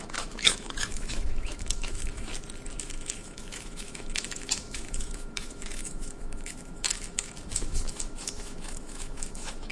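A raccoon crunching and chewing Goldfish crackers, a quick run of sharp crunches that comes in clusters, thickest at the start.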